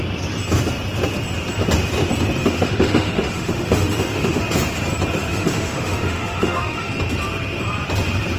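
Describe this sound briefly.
Small tourist ride-on train running steadily, with a dense clatter and a steady high whine. It opens with a three-note falling chime.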